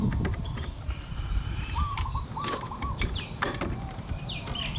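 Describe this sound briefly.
Small birds chirping repeatedly over a steady low rumble. A few sharp clicks from a ratcheting torque wrench tightening a scooter's clutch nut are spread through.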